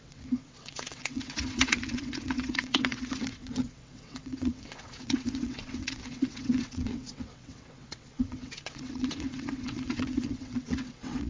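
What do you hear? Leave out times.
Crunchy, crumbly powder blocks being pressed and crushed by hand, breaking into fluffy powder with dense, uneven crackles and crunches and the patter of crumbs falling.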